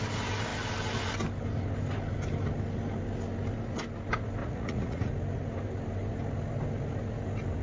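A steady low mechanical hum, like an engine running, with a bright hiss that cuts off suddenly about a second in and a couple of light taps near the middle.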